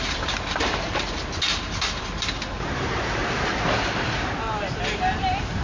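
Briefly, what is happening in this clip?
Outdoor street ambience: a steady low rumble of traffic with scattered knocks and clicks and faint indistinct voices.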